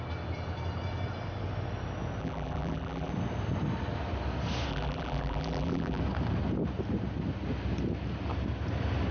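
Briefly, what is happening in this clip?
Norfolk Southern EMD diesel locomotives running as a freight train draws closer.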